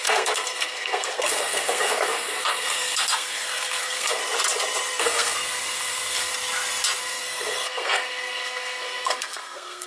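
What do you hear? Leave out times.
Dual-shield flux-cored arc welding with 1/16-inch wire under argon/CO2 gas: the arc crackles and sputters with irregular sharp pops.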